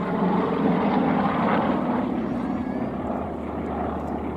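Piston-engined propeller aircraft droning overhead as a group of small planes flies aerobatics, the engine sound steady and slowly growing fainter.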